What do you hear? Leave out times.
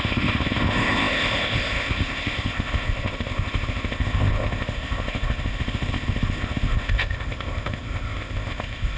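Off-road motorcycle engine running at low revs while the bike rolls over loose rock.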